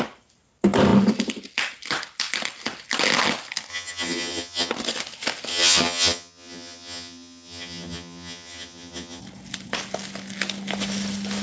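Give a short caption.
Packaging being torn open by hand: a padded paper mailer ripped and plastic wrapping crinkled, in a long string of irregular sharp rips and crackles with short pauses between.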